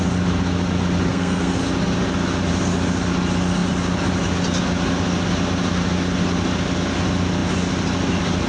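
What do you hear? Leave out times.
Diesel locomotive running steadily under way, heard from inside the driver's cab: a constant low engine drone over the rumble of the train moving along the track.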